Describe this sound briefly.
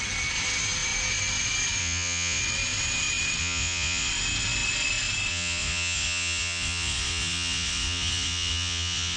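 Airliner jet engines spooling up for takeoff.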